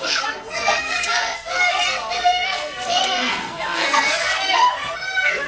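A crowd of young children talking and calling out over one another, many high voices at once.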